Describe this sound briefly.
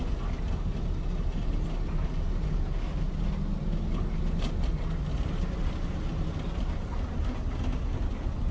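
Shuttle bus on the move, heard from inside the cabin: a steady low rumble of engine and road noise with occasional light clicks.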